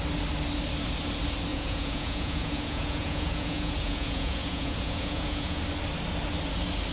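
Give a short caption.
Compressed-air spray gun hissing steadily as it sprays paint onto a car hood, with a steady low hum underneath.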